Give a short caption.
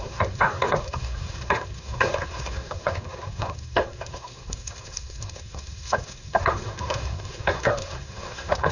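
A wooden spatula stirs toasting bread cubes in a nonstick frying pan, making irregular clacks and scrapes, and the pan rings briefly after each knock.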